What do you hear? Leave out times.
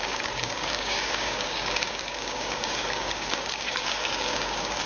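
Salmon fillets frying in hot oil in a stainless steel pan: a steady sizzle with many small crackling pops.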